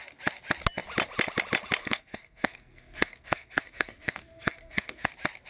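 Airsoft rifle firing a long string of rapid single shots, about four a second, with a brief pause about two seconds in, stopping just before the end.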